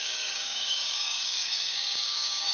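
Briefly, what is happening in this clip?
A metal lathe cutting a metal workpiece.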